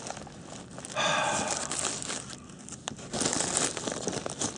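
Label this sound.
bubble wrap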